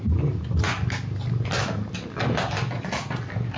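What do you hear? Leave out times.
A cat crunching dry cat treats, a run of irregular sharp crunches.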